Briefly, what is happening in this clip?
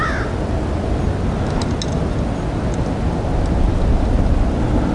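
Waterside birds calling.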